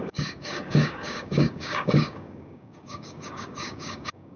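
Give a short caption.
Hand rubbing the edge of a lacquered wooden jewellery box with a small folded pad.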